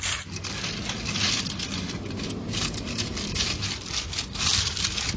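A rolling pin rolled over aluminium foil laid on a tray of set besan barfi, pressing it level: a continuous low rumble with foil crinkling, a little louder from about half a second in.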